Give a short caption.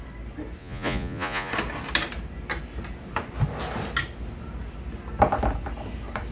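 Irregular clicks, knocks and light clatter of hands handling an inkjet printer's plastic body and lid and its ink-supply tubing.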